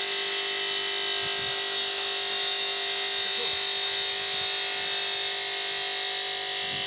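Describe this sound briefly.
Diamond blade of a CNC five-axis bridge saw cutting a stone slab, a loud steady high-pitched whine with a lower hum beneath it.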